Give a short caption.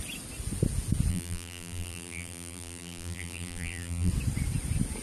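Small birds giving short scattered chirps over wind buffeting the microphone in a grassy meadow.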